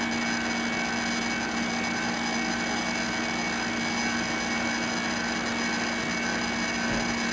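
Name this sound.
electrical hum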